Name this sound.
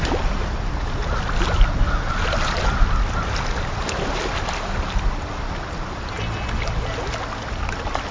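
waterfowl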